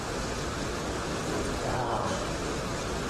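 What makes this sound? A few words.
ambience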